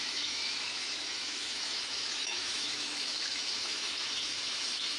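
Paneer samosas deep-frying in hot oil on a low flame: a steady sizzle with fine crackling. One sharp click about two and a half seconds in.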